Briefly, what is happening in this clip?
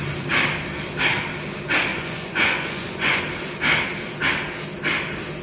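Bhastrika pranayama, yogic bellows breathing.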